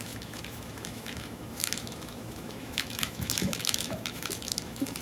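A cat wrestling with a small toy on a rug, making short crinkling, scratchy rustles. There is a brief cluster about two seconds in and a denser run from about three seconds to nearly five.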